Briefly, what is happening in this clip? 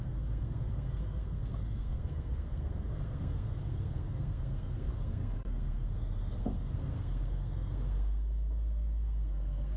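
Urban street ambience: a steady low rumble of road traffic.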